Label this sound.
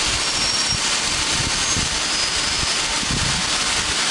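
plasma cutter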